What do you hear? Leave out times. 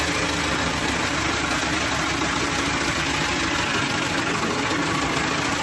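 Massey Ferguson 385 tractor's diesel engine running steadily while the tractor is reversed and steered at low speed.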